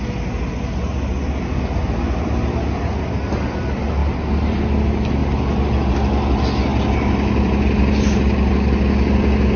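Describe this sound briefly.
City transit buses idling and pulling along the curb, a steady low engine drone.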